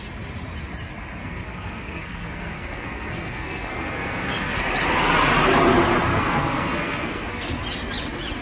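A vehicle passing on a nearby road, its noise swelling and then fading over a few seconds around the middle, with small birds chirping faintly at the start and again near the end.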